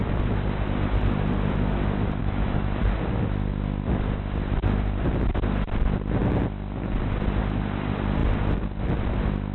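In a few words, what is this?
RC aircraft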